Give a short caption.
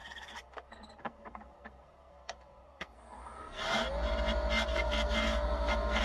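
A wood lathe runs while a turning tool scrapes and cuts a spinning stabilized oak pen blank.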